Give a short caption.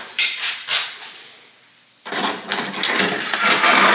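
An electric heat-treating oven being opened and a foil-wrapped steel blade packet handled with tongs inside it for normalizing.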